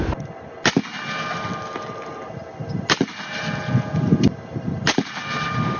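Three short, sharp gunshot cracks about two seconds apart, each trailed by a brief ringing tone.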